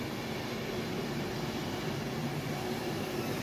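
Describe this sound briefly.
Midland Pullman HST train pulling out.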